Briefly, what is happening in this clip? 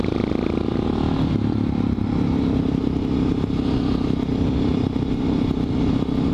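On-board sound of a Suzuki DR650 supermoto's single-cylinder engine running at road speed, shifting in tone as the bike slows.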